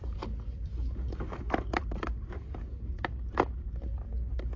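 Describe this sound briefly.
Irregular light clacks and taps of small cardboard lipstick boxes being handled against a clear acrylic display shelf, about a dozen knocks, over a steady low hum.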